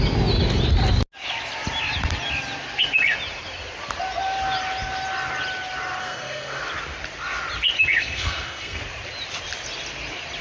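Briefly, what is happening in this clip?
Wild birds calling in the trees.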